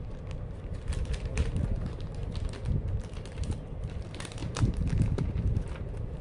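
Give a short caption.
Clear plastic shrink-wrap crinkling as hands peel it off a cardboard gift box, in many short, irregular crackles.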